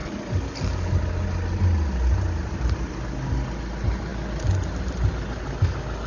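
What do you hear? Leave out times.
A VW Tiguan 2.0 TDI four-cylinder diesel engine idling steadily.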